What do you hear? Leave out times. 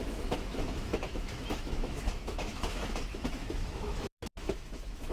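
Pakistan Express passenger coach running along the track, heard from its open doorway: a steady rolling rush with wheels clacking over rail joints.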